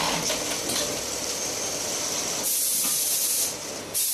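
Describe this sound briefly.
Industrial sewing machine with a tape binder attachment stitching the underwire channel cover onto a bra, running in several starts and stops with a high, hissing whir.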